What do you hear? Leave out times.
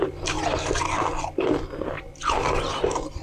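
A person biting and chewing mouthfuls of crushed ice, with dense, irregular crunching throughout.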